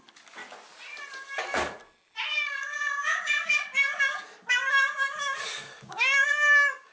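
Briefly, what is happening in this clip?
A domestic cat meowing over and over in greeting, a string of long, drawn-out meows that rise and fall in pitch.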